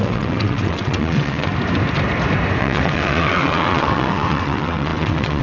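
Road and engine noise from a moving vehicle, recorded from the vehicle itself: a steady low rumble under a rushing noise, with a few faint clicks.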